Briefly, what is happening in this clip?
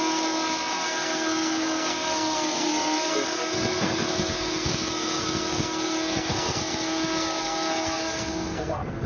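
XTURISMO hoverbike's propellers running in a hover: a steady whine of several tones over a broad rushing hiss.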